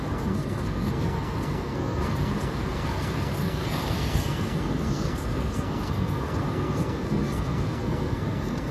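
Inside a moving car: steady engine and tyre rumble on the road at a constant speed.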